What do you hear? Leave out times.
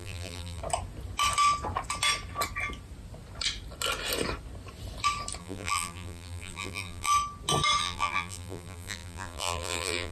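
A metal spoon clinking and scraping against a glass food container, many short clinks with a brief ringing note, between close chewing and mouth sounds of a person eating eggs.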